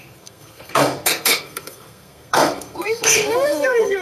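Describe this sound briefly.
Clanks and knocks of café espresso-bar equipment.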